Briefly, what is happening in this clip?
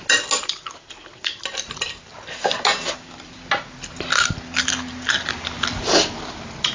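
A fork and chopsticks clicking and scraping against a plate of noodle salad, with chewing in between.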